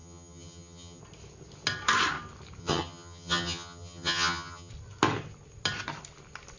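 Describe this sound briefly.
A metal spatula stirring liquid gravy in a metal wok, knocking and scraping against the pan.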